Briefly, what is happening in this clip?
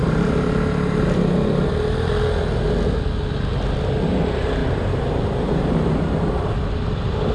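Yamaha XMAX scooter ridden at a steady pace: its single-cylinder engine runs with a steady drone over a dense rumble of road and wind noise.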